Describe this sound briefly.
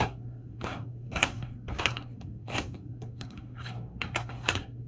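Small plastic diamond-painting drill containers being handled in their storage case: irregular sharp clicks and taps as lids snap shut and containers are set in place. A faint steady low hum runs underneath.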